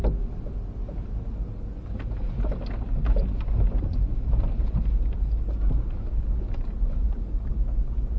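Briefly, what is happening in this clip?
Toyota 120-series Prado with a V6 and automatic gearbox driving slowly along a rough dirt 4x4 track: a steady low rumble of engine and tyres with frequent knocks and rattles as it goes over bumps.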